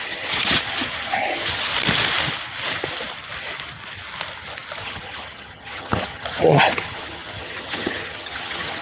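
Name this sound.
grass rustling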